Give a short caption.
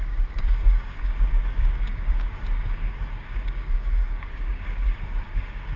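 Wind buffeting a helmet camera's microphone on a fast mountain bike descent, a steady low rumble, with the tyres rolling and hissing over dirt and leaf litter and a few short knocks as the bike rattles over bumps.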